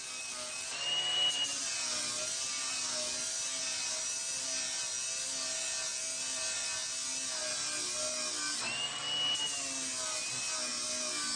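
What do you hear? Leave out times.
AEG 18V brushless cordless angle grinders grinding steel and cutting concrete, the motor whine dipping and rising under load.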